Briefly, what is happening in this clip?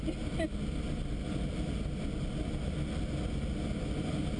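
Steady rush of airflow around an ASK-21 sailplane's canopy and fuselage, heard inside the cockpit of the engineless glider in flight.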